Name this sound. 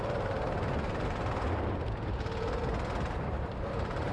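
go-kart engine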